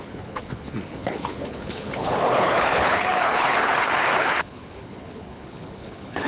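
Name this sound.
tennis ball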